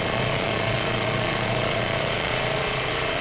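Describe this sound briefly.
Harbor Freight double-action, suction-feed airbrush spraying paint with a steady hiss of air, over the constant hum of a running air compressor.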